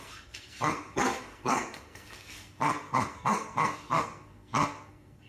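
Rubber pig squeaky toy squeezed again and again, about ten short sounds, with a quick run of them about two and a half seconds in.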